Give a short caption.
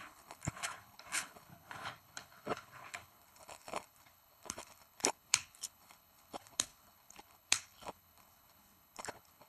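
K'nex plastic rods and connectors being snapped together and handled, giving many sharp separate clicks with two short rustling, rattling stretches of plastic pieces moved about.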